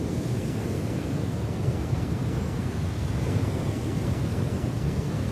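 Tsunami floodwater surging in a steady, deep rush with no break, heaviest in the low rumble.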